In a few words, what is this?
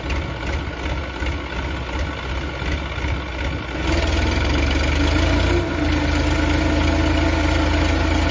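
tractor engine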